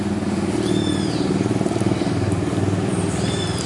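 An engine runs steadily with a fine, rapid pulse. Two short high chirps rise and fall, about a second in and near the end.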